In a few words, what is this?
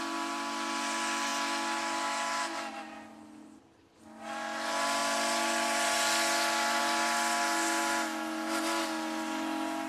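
steam whistle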